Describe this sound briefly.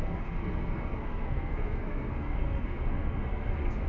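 Steady rumble and rush of a Boeing 777-300ER's cabin noise in cruise, heard inside the lavatory, with a few faint clicks.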